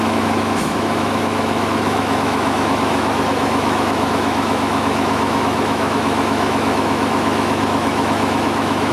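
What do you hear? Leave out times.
Diesel engine of a 2021 Seagrave Attacker fire engine idling steadily in the firehouse bay, a constant hum with a steady higher tone.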